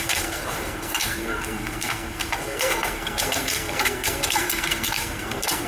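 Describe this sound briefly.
Irregular sharp clicks and taps throughout, over a low murmur of voices and a faint steady hum.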